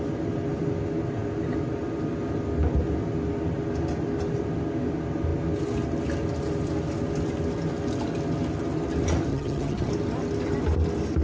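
Tap water running into a stainless-steel sink while a vegetable is rinsed, over a steady hum. Three sharp knocks on the steel counter about three-quarters of the way through, as a wooden cutting board and knife are set down.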